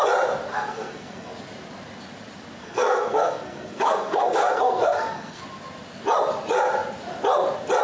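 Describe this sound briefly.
Dogs barking in shelter kennels, repeated sharp barks in bursts with short lulls between.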